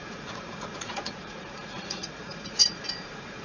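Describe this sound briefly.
Light clicks and knocks of a rifle's steel barreled action being handled in a wooden gunstock during test-fitting.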